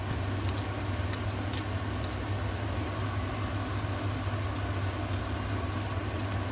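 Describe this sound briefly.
Steady low hum of a running kitchen appliance, with a few faint clicks of a spoon against a plastic measuring cup as sauce is stirred.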